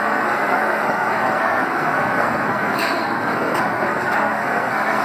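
Steam sawmill machinery running with a steady, even mechanical noise and no saw whine, with a couple of faint clicks about three and three and a half seconds in.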